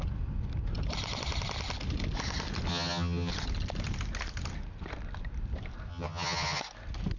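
Airsoft guns firing rapid full-auto bursts: a couple of long bursts from about a second in, and a shorter burst near the end, over a steady low rumble.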